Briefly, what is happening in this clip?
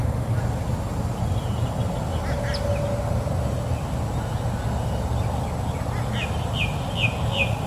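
Birds calling outdoors in several runs of quick, short, high notes.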